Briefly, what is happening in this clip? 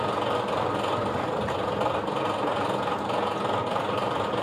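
Motor-driven firewood splitter running steadily, a continuous mechanical drone at an even level.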